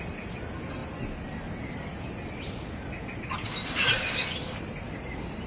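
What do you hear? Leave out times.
Wild birds calling in the bush with scattered short, high chirps over a quiet outdoor background.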